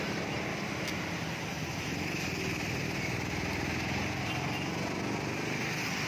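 A motor vehicle engine running close by, steady, growing louder about two seconds in.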